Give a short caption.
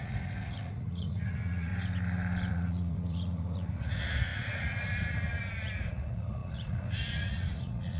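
A flock of ewes bleating over and over.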